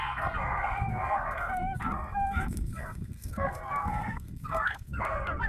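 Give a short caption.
A pack of young American beagles baying, many overlapping voices at once, the sound of hounds giving tongue as they work a scent.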